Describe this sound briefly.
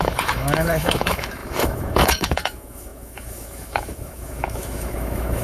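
Inside a car: low cabin rumble with scattered clicks and knocks and brief voices.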